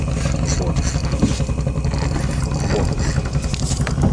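Boat engine running steadily at idle, a low, even rumble.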